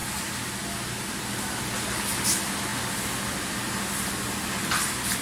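Steady machine drone, a low hum under an even rushing noise, with a couple of faint clicks.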